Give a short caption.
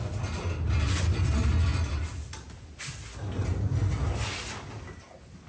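Heavy wheeled steel tool chests being rolled on their casters.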